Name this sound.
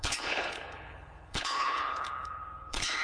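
revolver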